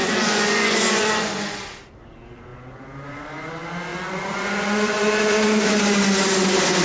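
A pack of Rotax 125cc two-stroke racing kart engines at full throttle, several engines howling together with pitches rising and falling. The sound cuts off sharply about one and a half seconds in, then a second pack grows louder as it approaches, loudest about five and a half seconds in, and eases slightly near the end.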